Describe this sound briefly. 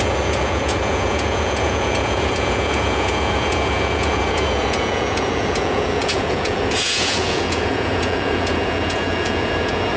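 CP Rail diesel freight locomotives pulling past under power.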